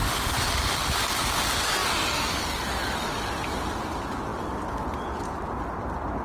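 MacAllister MPS750S-2 electric pole saw with a 20 cm bar and chain starting suddenly and running for about two seconds, then winding down with a falling whine that fades slowly.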